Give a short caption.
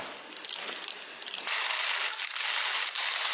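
Paper rustling and tearing.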